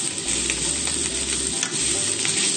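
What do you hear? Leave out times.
Sliced cabbage, onion and ham sizzling as they stir-fry in a frying pan, with a steady hiss. Chopsticks stir and toss the vegetables, giving a few light ticks against the pan.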